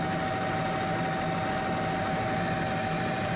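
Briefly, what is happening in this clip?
Helicopter in flight, heard from inside the cabin.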